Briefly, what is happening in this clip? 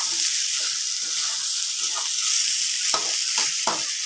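Chicken and vegetables sizzling in hot oil in a steel kadai, with a steel spatula stirring and scraping against the pan in irregular strokes.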